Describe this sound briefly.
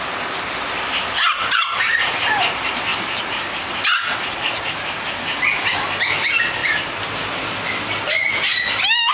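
Poodles barking and yipping in short scattered bursts.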